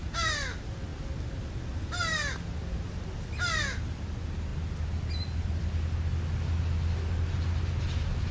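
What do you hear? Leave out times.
Crows cawing at a food pile.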